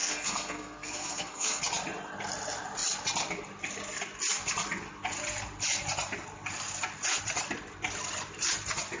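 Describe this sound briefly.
Vertical form-fill-seal snack packaging machine running while it packs cheese balls.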